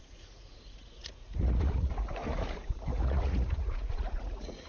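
Shallow creek water sloshing and splashing around the legs as someone wades a few steps through it, starting suddenly after a short click about a second in.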